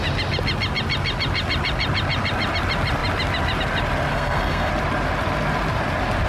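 A bird sings a fast, even trill of about seven short high notes a second, lasting about four seconds. Underneath is a steady low rumble from the Embraer 195-E2 jet taxiing onto the runway.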